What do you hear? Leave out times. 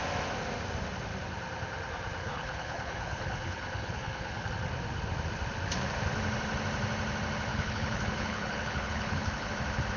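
Ship's cargo crane machinery running with a steady hum, its pitch changing a few times as the hoist works, with a few faint clicks.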